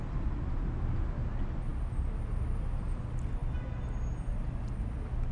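Steady outdoor background noise: a low rumble like distant traffic, with no single event standing out.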